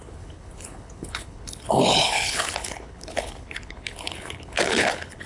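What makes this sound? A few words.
plastic bag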